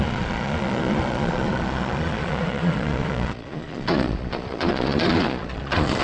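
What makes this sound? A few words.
engine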